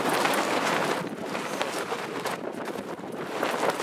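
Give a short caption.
Wind buffeting the camera microphone, a rushing noise that rises and falls in gusts.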